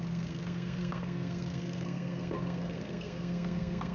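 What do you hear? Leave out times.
Tennis ball struck by racket in groundstroke rallies on a hard court.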